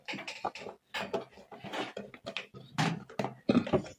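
Milk pouring from a carton into a bowl of oatmeal, followed by a scattering of soft knocks and clicks as the carton and dishes are handled.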